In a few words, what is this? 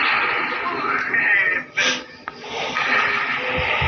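breathing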